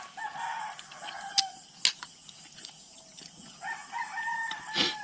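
A rooster crowing twice, each call held for over a second, the second one dropping in pitch at its end, with a few sharp clicks in between.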